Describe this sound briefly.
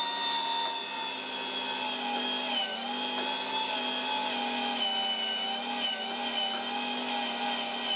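White electric meat grinder running, grinding chilled fatty pork through its coarsest plate: a steady motor whine whose pitch sags briefly a few times.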